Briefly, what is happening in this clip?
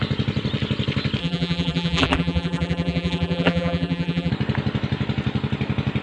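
A small engine running steadily at an even idle, with a few sharp clicks over it.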